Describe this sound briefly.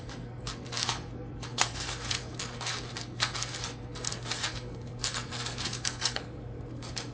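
A 5x5 speed cube being turned fast by hand: rapid plastic clicking of its layers, in runs of turns broken by short pauses.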